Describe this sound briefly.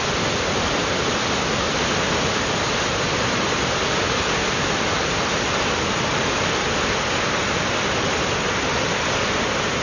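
Waterfall.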